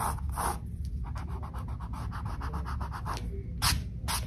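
Pencil scratching across a painted canvas as lines are sketched: two strokes, then a quick run of short strokes, then two stronger strokes near the end, over a steady low hum.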